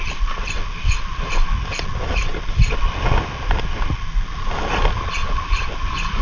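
Spinning reel being wound in to retrieve a lure on an ultralight rod: an even ticking of about three to four ticks a second over a steady low rumble.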